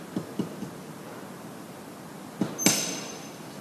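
Light fingertip taps on a piece of thin scored mirror glass, tapping to make the score cut run. About three seconds in, a sharper glassy crack with a short ring.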